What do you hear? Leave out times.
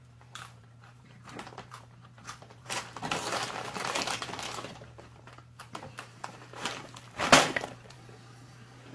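A crinkly plastic snack bag rustling as a hand digs into it, in two longer spells.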